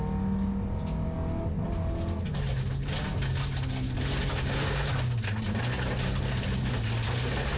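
Rally car engine heard from inside the cabin, running hard at high revs, with the revs dropping about two seconds in and then holding with small rises and dips. Short clicks and rattles from gravel striking the car sound throughout.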